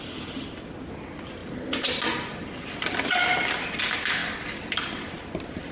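Eating and food-handling noises at a table: scattered sharp clicks and crinkles, loudest about one and a half seconds in and again around three seconds in.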